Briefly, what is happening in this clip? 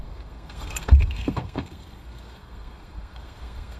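Metal links of a chain-type oil filter wrench clinking and rattling as it is handled and wrapped around a suspension accumulator sphere, with scattered sharp clicks and dull knocks.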